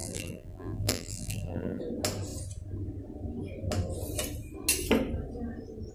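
Kitchen knife cutting through a rolled log of dough and tapping on the board beneath, a handful of faint, sharp taps about a second apart.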